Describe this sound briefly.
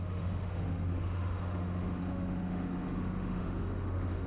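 Diesel tractors drawing silage trailers up a gravel lane, engines running steadily.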